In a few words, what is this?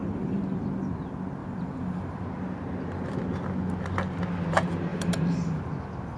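vehicle engine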